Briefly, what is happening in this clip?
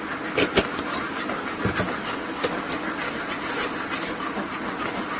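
Kitchen utensil sounds: scattered clinks and clanks of metal utensils against pots over a steady background hiss.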